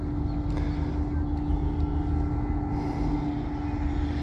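Low wind rumble on the microphone, with the high whine of a brushless-motor RC car (3650-size 7620 kV motor on 2S) starting about three seconds in and growing louder as the car comes back toward the camera.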